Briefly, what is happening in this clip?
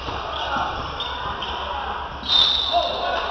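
Spectators chatting in a gym, with a few basketball bounces on the hardwood.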